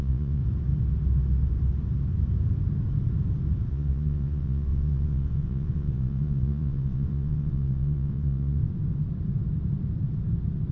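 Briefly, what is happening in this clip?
Airliner cabin noise during takeoff and initial climb.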